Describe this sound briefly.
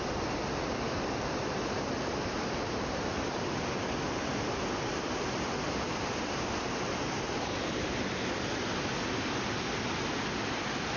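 Rogie Falls, a river waterfall cascading over rocks, rushing steadily as constant white noise.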